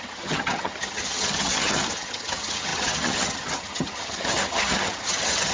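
Clear plastic sheeting and a woven polypropylene sack crinkling and rustling as hands pull back the wrapping that covers a wintering beehive, with small irregular crackles.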